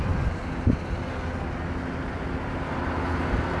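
Steady low hum of a slow-moving car's engine in the distance, with wind rumbling on the microphone and one brief thump about a second in.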